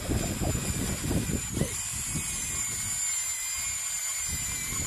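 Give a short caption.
Radio-controlled Cat D5 bulldozer model's electric drive motors and gearboxes whining, the pitch wavering as it drives over the dirt.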